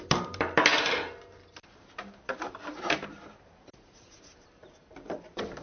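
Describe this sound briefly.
Thin laser-cut plywood pieces clattering and knocking against each other and the steel workbench as they are handled and slotted together.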